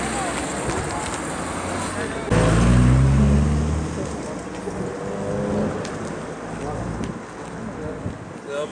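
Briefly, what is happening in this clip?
A van engine running as it pulls away down a street.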